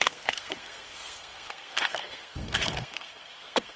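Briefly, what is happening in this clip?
Scattered clicks and knocks of a small wrench and RC car wheels being handled as the paddle wheels come off and the rubber stock tires go on.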